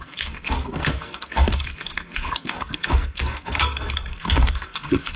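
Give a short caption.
Micro pig snuffling and licking at a stainless-steel bowl.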